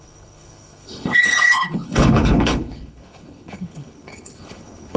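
A heavy iron-banded wooden door squeals on its hinges, then shuts with a loud heavy thud. A few soft knocks follow.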